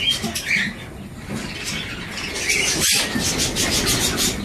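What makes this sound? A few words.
parakeet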